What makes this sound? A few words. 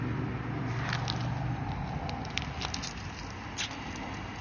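car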